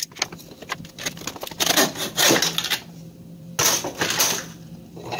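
Scattered knocks and clicks of a sawn wooden block being handled in a bench vise, with a sharp crack about two and a half seconds in as the sawn waste breaks away from the block.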